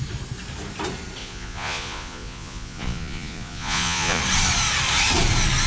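A power tool's motor starts suddenly about three and a half seconds in and runs loud, its pitch dipping and rising. Before it there are only faint clicks and handling sounds.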